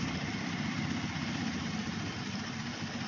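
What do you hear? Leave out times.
Diesel engine of a Halla 130 wheeled excavator running steadily while it digs.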